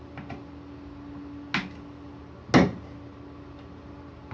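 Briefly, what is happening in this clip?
Plastic spring clamps being fitted to a bench edge: three sharp clacks as the jaws snap shut.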